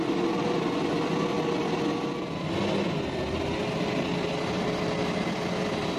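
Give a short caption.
Mitsubishi Fuso truck's diesel engine running hard at high revs under load as it churns through deep mud.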